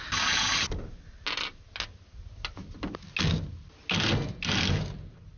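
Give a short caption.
Cordless drill with a hex (Allen key) bit driving a bolt into a stainless steel hinge in short bursts.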